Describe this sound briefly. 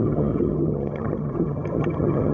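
Steady underwater rumble with a faint hum running through it, like a boat motor heard underwater.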